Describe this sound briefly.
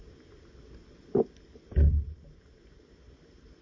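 Muffled underwater noise heard through a submerged camera.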